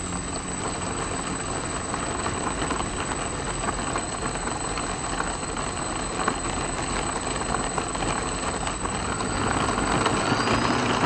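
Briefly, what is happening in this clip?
The motor and propeller of a radio-controlled Yak-55 model airplane running on the ground, with a steady high whine over a low hum.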